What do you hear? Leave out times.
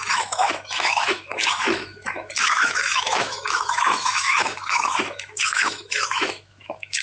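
Freezer frost being bitten and chewed close to the microphone.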